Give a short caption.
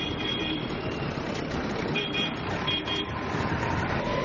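Busy street traffic: motorcycle and other vehicle engines running in a steady din, with brief high-pitched notes cutting through now and then.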